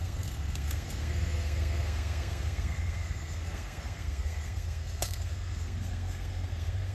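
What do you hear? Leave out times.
Puppy chewing on a plastic bag and a dry leaf, with faint scattered crinkling and clicks, over a steady low rumble.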